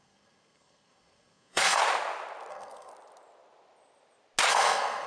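Two shots from a handgun, about three seconds apart, each a sharp crack followed by an echo that dies away over about two seconds.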